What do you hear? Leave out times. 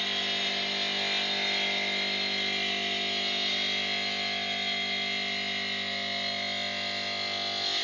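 CNC stone bridge saw cutting a stone slab with its water-cooled circular blade.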